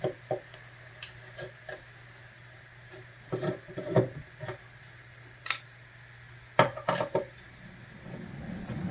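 Screwdriver backing out the receiver screws of a Daisy 922 air rifle: scattered faint clicks and scrapes of the tip in the screw heads, bunched in small clusters.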